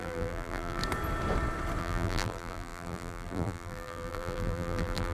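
Wind on the microphone and the rumble of mountain bikes rolling over a wet, slushy road. A steady high tone runs near the start and again through the second half, with a few sharp clicks.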